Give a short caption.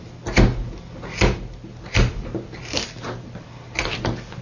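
A hand carving tool is cutting into a wood block, taking off chips, roughing out the waste wood by hand. It makes a run of short, crisp cutting and snapping sounds at an uneven pace.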